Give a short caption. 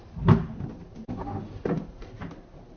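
Laminated particleboard cabinet box being pushed and shifted into place. Its panels knock and scrape against the neighbouring cabinet and the wall.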